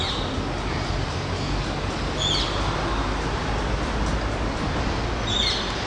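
A small bird chirps briefly a few times, near the start, about two and a half seconds in and about five and a half seconds in, over a steady outdoor background hiss. A single sharp click comes near the end.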